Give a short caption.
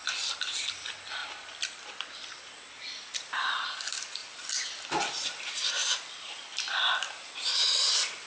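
Close-up mouth sounds of biting and chewing peeled kedondong (ambarella) fruit: crisp crunches, wet lip smacks and slurps.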